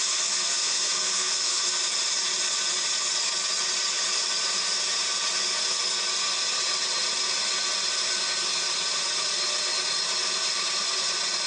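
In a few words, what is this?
machine motor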